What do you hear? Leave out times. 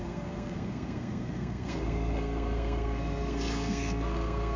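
Compact excavator's diesel engine running steadily, its engine and hydraulic note shifting in pitch several times as the arm and ejector bucket move.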